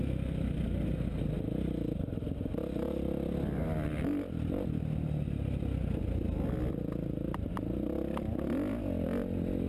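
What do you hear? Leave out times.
Motocross bike engine heard from on board, revving up and falling back again and again through the ride, with wind rushing over the microphone and some clatter.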